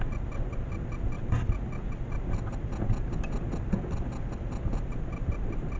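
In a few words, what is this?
ticking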